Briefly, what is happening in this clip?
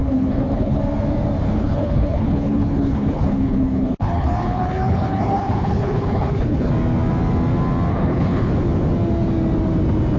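Honda CBR650F's inline-four engine and exhaust running at highway speed through a road tunnel and back out, with wind rush. The engine note creeps up in pitch several times as the throttle is opened.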